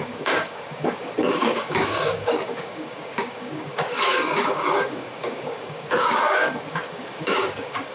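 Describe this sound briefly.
Steel spoon stirring and scraping a thick masala paste around a metal kadai, in irregular rasping strokes with occasional clinks of metal on the pan.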